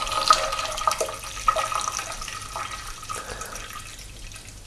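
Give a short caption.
Wort trickling from a brewing kettle's tap down a thin hose into a pot of liquid, a faint steady dripping and splashing. These are the first cloudy runnings, collected while the grain filter bed forms.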